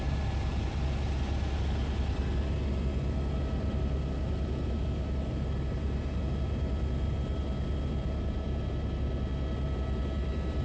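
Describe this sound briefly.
Helicopter cabin noise in level flight: a loud, steady low drone with a few faint high steady tones over it, heard from inside the cabin.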